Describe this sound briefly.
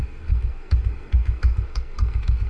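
Typing on a computer keyboard.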